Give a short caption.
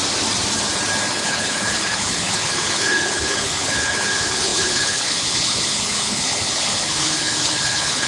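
Christ C100 rollover car wash at work on a car: water spraying from the gantry and rotating brushes scrubbing the body, a steady loud rushing noise.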